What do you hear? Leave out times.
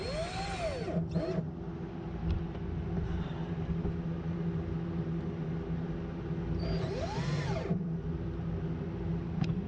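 Cordless drill/driver run in two short bursts, each whine speeding up and winding down, as it fastens the autopilot control unit to the wooden bulkhead. A steady low hum runs underneath.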